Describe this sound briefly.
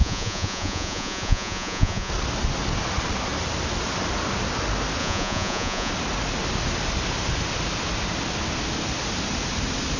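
Strong storm wind blowing through the trees and across the microphone: a loud, steady rushing noise with uneven low buffets underneath.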